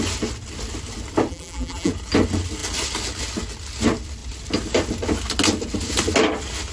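Plastic wrapping rustling and crinkling as it is peeled off a new stainless steel gas cooktop, with a scattering of short, sharp clicks and taps from handling the stove and its knobs.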